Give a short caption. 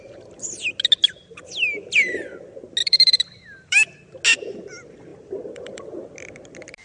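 A string of different animal calls.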